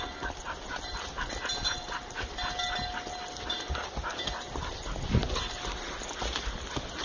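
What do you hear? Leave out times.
Hooves of a pony and a horse walking on a dirt woodland trail, irregular clip-clop footfalls.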